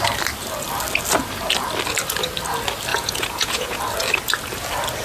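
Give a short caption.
Two people eating braised beef hooves held in their hands: biting and chewing the soft meat and skin, with many irregular short wet clicks of mouth sounds.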